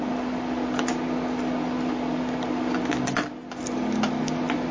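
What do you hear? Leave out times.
Scattered sharp clicks and taps of a small screwdriver and fingers prying the LCD display off an old pager's circuit board, over a steady low hum.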